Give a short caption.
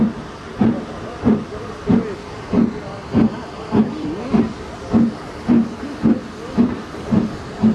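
Steam locomotive, LMS Horwich 'Crab' 2-6-0 No. 42765, pulling out.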